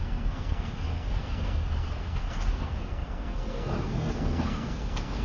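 Steady low machinery rumble inside an airport jet bridge leading to a parked airliner, with a few faint clicks over it.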